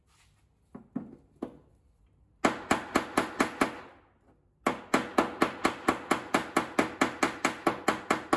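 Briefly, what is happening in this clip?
Rapid hammer blows on the steel rear fender lip of a Mazda RX-7 FC, beating a rolled-in fender lip back out to its original shape.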